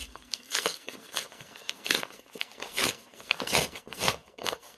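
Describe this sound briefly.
Brown kraft-paper courier envelope being torn open and handled.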